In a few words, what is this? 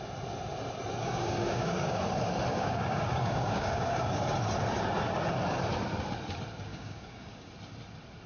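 tram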